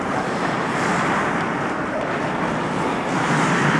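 Ice hockey rink ambience during play: a steady hiss of skates on the ice and the open rink, with a few faint clicks.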